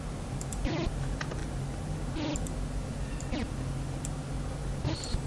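Computer mouse clicks, half a dozen or so short sharp clicks spaced irregularly, over a faint steady low hum.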